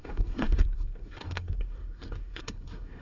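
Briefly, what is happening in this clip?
Irregular plastic clicks and rustling as gloved hands work the wooden gear-lever trim panel of a Mercedes W203 centre console loose from its clips.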